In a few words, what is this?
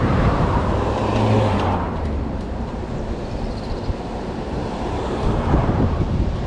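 car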